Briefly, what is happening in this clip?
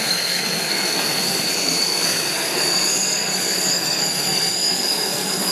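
Light turbine helicopter running on the ground with its rotor turning: a high turbine whine climbs slowly in pitch throughout as the engine speeds up, over a steady rushing noise.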